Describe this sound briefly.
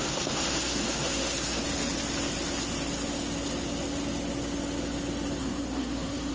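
A mass of darkling beetles crawling and scrabbling over one another in a metal bowl.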